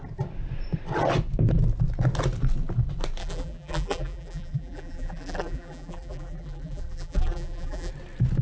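Gloved hands handling a small cardboard trading-card box and the card inside: irregular rustling, scraping and crinkling. The loudest rustle comes about one and a half seconds in, with another near the end.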